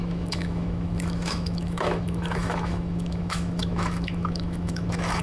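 Close-miked eating sounds: a few short crunches and clicks as fries are picked from a foam clamshell box and chewed, over a steady low hum.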